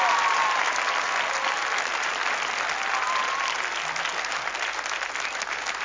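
Studio audience applauding, gradually dying down.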